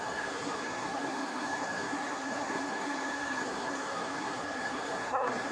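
Electric leaf blower running steadily at full speed: a loud, even rush of air with a steady high motor whine.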